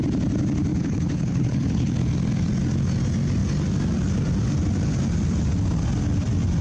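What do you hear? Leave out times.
A procession of large cruiser and touring motorcycles riding slowly past one after another, their engines running together in a steady, loud low drone.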